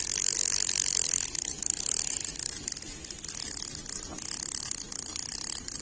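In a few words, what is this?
fishing reel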